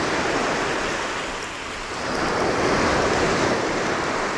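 Small surf waves breaking and washing up a sand beach in a steady hiss. The wash eases about two seconds in, then swells again.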